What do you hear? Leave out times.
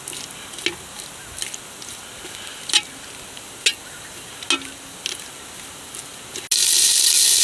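A metal spatula clinks sharply against the can cooker's metal pot several times as cubed deer steak and bacon are stirred.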